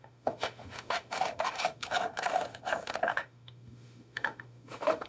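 Clicks and clattering knocks of a record cleaning machine being handled, as the vacuum arm is moved aside and the record clamp is taken off the platter. A faint steady low hum runs underneath.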